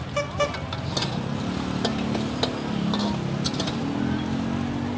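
Scattered clicks and taps of cooking utensils at a street-food cart, a few seconds apart, over a steady low hum of street noise.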